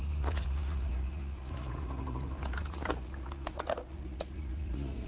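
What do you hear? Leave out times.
Car tyre rolling slowly over things on concrete and crushing them, with a low engine rumble underneath: plastic and aluminium crackling and popping, scraping, and squelching jelly.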